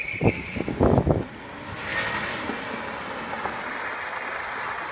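Two cars launching off the drag-strip start line and accelerating away, heard as a steady rushing noise that carries on after about the second mark. In the first second and a half, loud low buffeting thuds, the loudest sound, stop suddenly.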